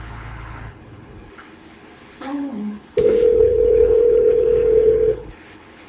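A steady telephone tone sounds once for about two and a half seconds, starting suddenly past the middle and stopping before the end, over a low rumble. Before it there is a short falling tone, and at the start a low rumble that fades out about half a second in.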